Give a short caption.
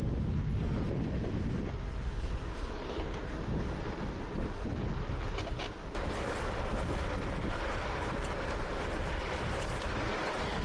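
Wind gusting over the microphone of a moving touring bicycle, with the tyres rolling on asphalt underneath: a loud, uneven rushing noise.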